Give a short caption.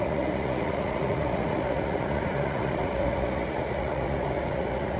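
Alstom Metropolis C830C metro train running through a tunnel, heard from inside the car: a steady rumble of wheels and running gear with a steady hum of several held tones from the traction equipment.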